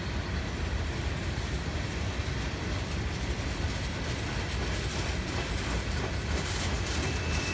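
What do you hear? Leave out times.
Train rolling past with a steady, heavy rumble of wheels on rail.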